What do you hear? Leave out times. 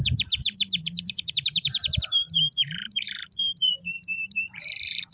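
Domestic canary singing.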